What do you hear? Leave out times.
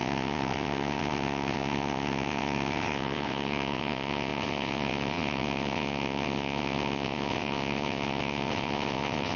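Small 8-horsepower diesel engine powering the baler's hydraulic pump, running steadily.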